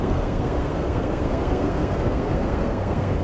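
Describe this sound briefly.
Steady wind rush buffeting the helmet-cam microphone at road speed, with the Royal Enfield Interceptor 650's parallel-twin engine running evenly underneath at a constant cruise.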